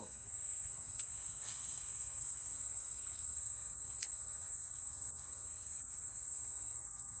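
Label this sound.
insects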